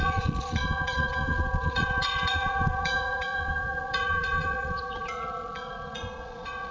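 Wind chimes ringing in gusty wind, several pitches struck over and over and left to ring on. Wind rumbles on the microphone, easing toward the end.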